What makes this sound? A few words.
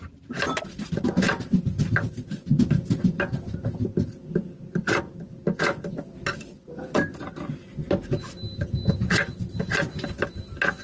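knife chopping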